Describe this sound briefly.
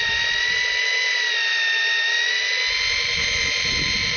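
Electric fishing reel's motor whining steadily as it winds in line, its pitch wavering a little under load.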